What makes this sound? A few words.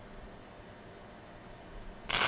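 welding arc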